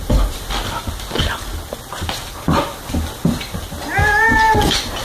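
Orange tabby cat, irritated by a playing puppy, gives one drawn-out angry meow about three-quarters of a second long near the end. It comes after several short, sharp scuffling noises as the two animals tussle on the tile floor.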